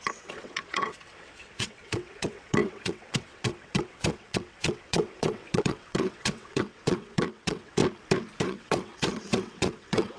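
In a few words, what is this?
mortar and pestle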